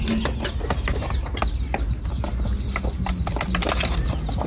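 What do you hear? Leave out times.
Puppies and a dog eating from a metal tray, with many small clicks and chewing sounds, while chickens cluck now and then.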